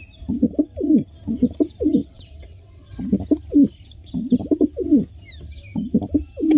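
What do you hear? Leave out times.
Pigeons cooing.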